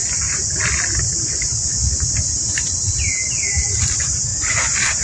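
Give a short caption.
Steady high-pitched drone of insects in the trees.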